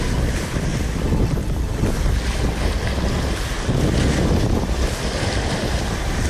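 Steady wind blowing across the microphone, heaviest in the low range, over the wash of surf.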